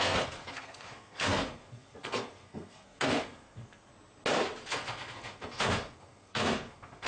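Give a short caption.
A dozen or so loud bangs and crashes at irregular intervals, as office furniture and computer equipment are struck and thrown about in a rage.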